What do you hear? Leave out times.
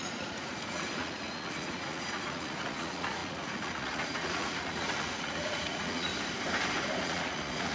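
Articulated tram rolling through a street junction on its rails.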